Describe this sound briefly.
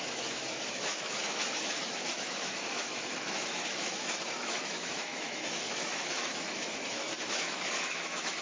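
Multihead combination weigher running with frozen chicken legs. The hard frozen pieces make a steady, dense clatter as they drop onto and slide across the stainless steel cone and feeder pans, over continuous machine noise.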